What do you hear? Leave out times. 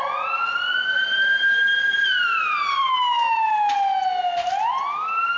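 Ambulance siren wailing loudly in a slow cycle.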